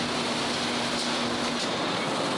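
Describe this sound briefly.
Steady machinery din on a non-stick frying-pan production line: a continuous hiss.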